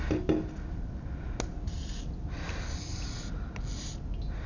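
Hand pump bottle dispensing soap onto wet hands: a few soft clicks and two short hissing squirts about two and three seconds in, over quiet rubbing of wet hands.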